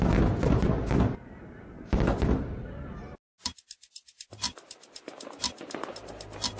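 Fireworks going off: a quick run of sharp bangs, then another pair about two seconds in. After a short dropout a rapid crackling of many small pops follows, with a low hum coming up near the end.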